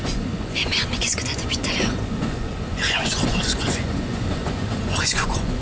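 Steady low rumble of a moving train carriage, with hushed whispering over it at irregular moments.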